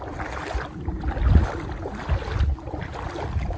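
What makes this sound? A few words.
wading footsteps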